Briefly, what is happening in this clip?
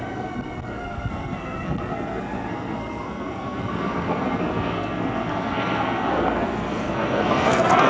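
An emergency-vehicle siren wailing, peaking early and falling slowly.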